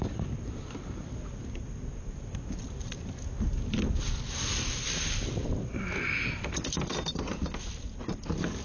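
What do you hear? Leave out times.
Wind on the microphone and water moving against a plastic kayak hull, with many short knocks and clatters as gear on the kayak is handled.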